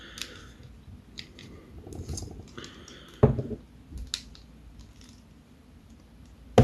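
Handling sounds of 3D-printed plastic reel parts being worked with locking pliers: scattered faint clicks and light knocks, one sharper knock about halfway, and a louder quick clatter of clicks near the end.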